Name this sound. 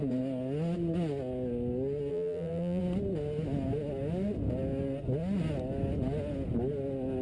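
dirt bike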